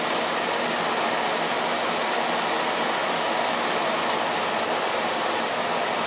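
Pot of pork roast and vegetables bubbling away at a steady simmer.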